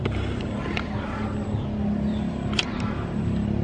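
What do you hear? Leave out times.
Metal spoon clinking on a ceramic plate during eating: two pairs of sharp clinks.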